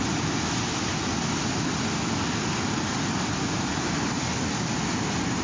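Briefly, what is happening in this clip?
Canal water pouring over a concrete weir and churning white in the basin below: a loud, steady rush.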